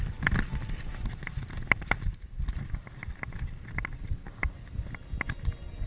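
Downhill mountain bike descending a dirt trail at speed: tyres rumbling over the ground, with the chain and bike parts clattering in sharp rattles, and wind buffeting the microphone.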